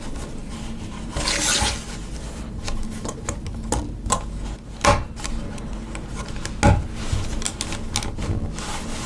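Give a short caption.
LEGO 1x6 plates being handled and pressed together: several short, hissy scrapes of plastic sliding, and a few sharp clicks of plates snapping onto studs.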